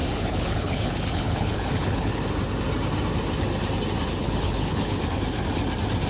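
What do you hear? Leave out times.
Combine harvester running steadily under load while cutting standing wheat: a loud, unbroken mix of diesel engine, header reel and threshing machinery.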